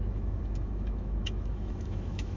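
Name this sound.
car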